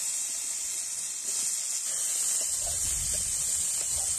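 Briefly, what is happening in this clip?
Cut brinjal (eggplant) pieces hitting hot oil in a kadai and sizzling loudly at once.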